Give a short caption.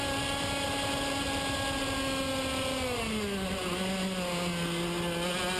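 PRD Spec Senior racing kart engine running hard, heard from on board the kart.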